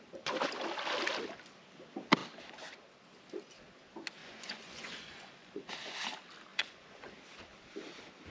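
A bass dropped back into the lake, splashing about half a second in. This is followed by a few sharp knocks and clicks on the boat deck, the loudest just under two and a half seconds in.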